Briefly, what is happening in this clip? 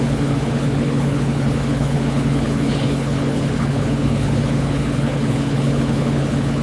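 Xikar butane torch lighters, one a dual flame, burning with a steady hiss as two cigars are toasted, over a steady low hum.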